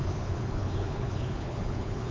Scharnhorststraße, Berlin, Германия - 3rd Floor Living Room
Sunny morning of February 2020. 3rd Floor. Living room. Berlinale period of time.
Recorded on Zoom H5 built-in X/Y stereo microphone.
Deutschland, 22 February 2020